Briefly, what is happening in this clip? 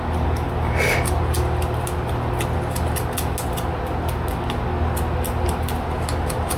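Foam ink blending tool rubbed and dabbed against the edges of a paper label and an ink pad, giving a run of light, scratchy ticks over a steady low hum.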